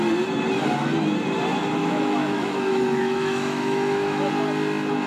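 A Camaro's Tick Performance iron-block 408 stroker V8 revving hard in a burnout, the rear tyres spinning and smoking. The revs climb early, hold at a steady high pitch through the middle, then waver and drop near the end.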